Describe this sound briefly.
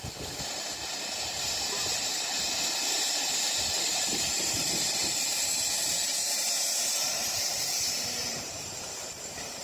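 15-inch gauge steam locomotive Northern Rock hissing steam.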